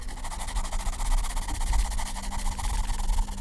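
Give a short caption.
Graphite pencil scratching across paper in rapid back-and-forth hatching strokes as fur is shaded, in runs broken by brief pauses, over a steady low hum.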